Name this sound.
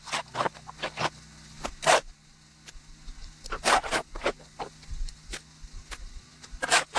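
shovel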